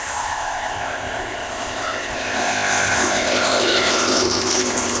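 A classic race car's engine running as it drives past, swelling to its loudest about three and a half seconds in and then easing off.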